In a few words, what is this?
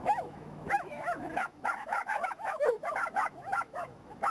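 dog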